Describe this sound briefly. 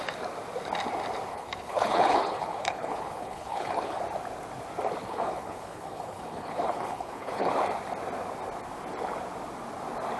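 Shoreline ambience: a steady wash of wind and small waves at the water's edge, with scattered brief louder rustles.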